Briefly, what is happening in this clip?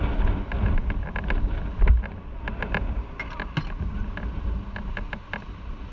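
Motorcycle engine running as the bike rides off at low speed, with frequent small clicks and rattles and some wind on the microphone.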